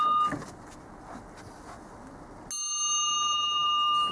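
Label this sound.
bell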